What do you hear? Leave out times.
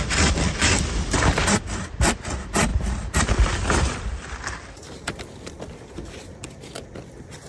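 Green wood and bark worked by hand: rustling and cutting at a leafy branch.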